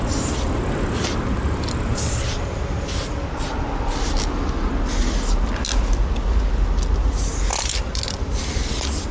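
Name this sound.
spray can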